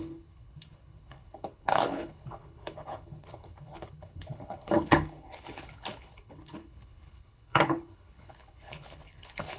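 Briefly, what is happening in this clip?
Plastic shrink wrap being torn and crinkled off a cardboard trading-card blaster box, mixed with sharp taps and knocks as the box is handled.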